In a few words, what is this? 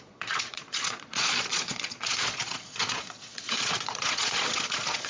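plastic bag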